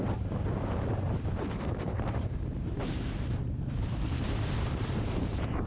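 Loud wind buffeting the microphone of a camera on a moving motorcycle, over a low rumble from the bike on the gravel track. The hiss grows stronger about halfway through and drops back near the end.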